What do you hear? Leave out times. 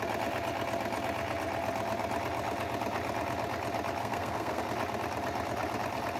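Singer 1507 electric sewing machine sewing a stitched (multi-step) zigzag.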